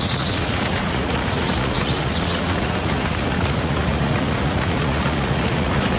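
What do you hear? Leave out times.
Steady light rain falling.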